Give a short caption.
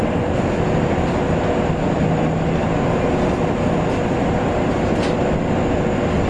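Cabin noise inside a KAMAZ-6282 electric bus driving at speed.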